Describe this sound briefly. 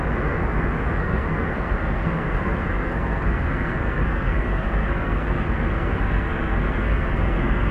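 Steady, soft layered noise, heavy in the bass and muffled, with no high end. It is a sleep-noise track made to be looped.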